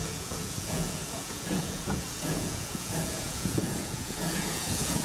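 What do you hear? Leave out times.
GWR 57xx 0-6-0 pannier tank locomotive pulling its train away, heard from a carriage window: a run of exhaust chuffs over a steady hiss of steam.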